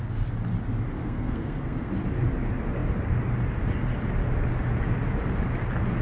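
City street ambience: a steady low rumble of traffic, with a brief click right at the start.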